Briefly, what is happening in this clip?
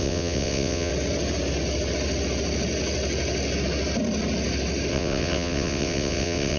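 Diesel engines of Toyota Dyna dump trucks running steadily as the trucks crawl over a rough dirt haul road.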